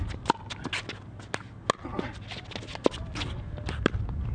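A doubles pickleball rally: paddles striking a hollow plastic ball in sharp, hollow pops roughly once a second, some with a short ring, with shoes scuffing on the hard court between shots.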